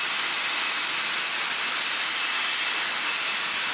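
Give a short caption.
Engines of a three-pod VTOL fixed-wing jet model running as it hovers: a steady, loud hiss with a thin high whistle held over it.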